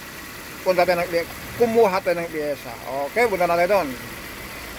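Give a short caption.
A man speaking over the steady idle of a Suzuki four-cylinder engine. The engine has been shaking and misfiring, which the mechanic puts down to a failing ignition coil.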